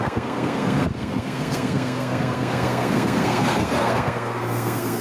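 Street traffic noise, with a vehicle engine's steady low hum starting about a second in and dropping away near the end.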